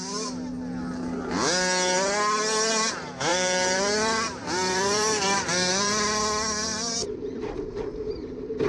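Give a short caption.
Radio-controlled car's motor heard from a camera mounted on the car, its whine rising in pitch with each burst of throttle and falling away again, over and over, with a hiss of tyres and ground noise.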